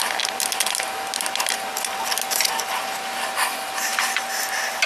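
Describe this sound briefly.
Handling of a brass SharkBite push-to-connect fitting as it is pushed onto a half-inch copper pipe: scattered small metallic clicks and rattles.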